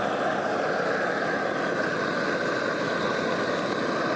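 Propane weed-burner torch burning at full flame, a loud steady rushing noise with no let-up, its flame blowing onto water spilling over the rim of a stainless steel bowl.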